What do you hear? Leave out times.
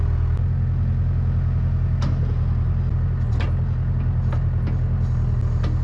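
Case 580K backhoe loader's four-cylinder diesel engine running steadily while the backhoe arm and bucket work.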